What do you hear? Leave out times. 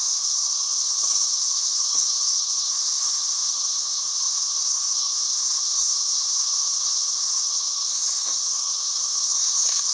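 Loud chorus of many cicadas, a continuous high buzzing drone that holds steady without a break.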